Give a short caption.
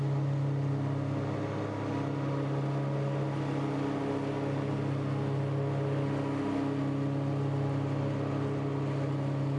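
John Deere 3046R compact tractor's diesel engine running steadily at mowing speed while driving a 12-foot Woods Turf Batwing rotary mower through tall grass.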